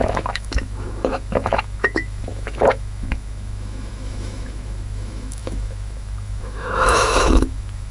Drinking from a mug
Drinking liquid from a mug. Recorded with AT 2035.